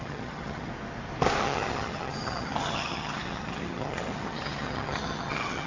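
Table tennis play: a sharp, loud crack of the celluloid-type ball struck off a paddle or the table about a second in, with a brief ringing tail, then a fainter click about a second later.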